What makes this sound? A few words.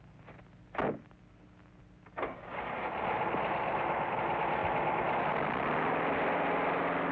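car engine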